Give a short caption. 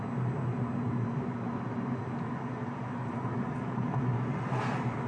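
Steady tyre and road noise inside the cabin of a 2012 Fiat 500 converted to all-electric drive, with a faint steady whine and no engine sound.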